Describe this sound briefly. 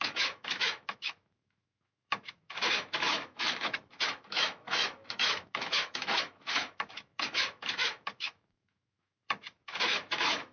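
Scratching at a door.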